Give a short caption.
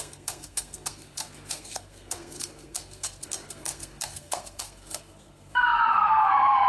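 Rapid, irregular clicking: a lovebird's claws tapping on a hard floor as it walks.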